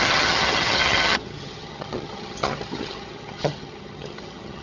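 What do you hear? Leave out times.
Ford Transit van engine running as the van drives slowly into a large shop, under a loud, even rush of noise with a steady low hum.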